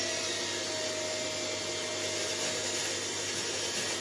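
Zoppas PMV1208B front-loading washing machine with its drum spinning fast, a steady whir over a motor hum.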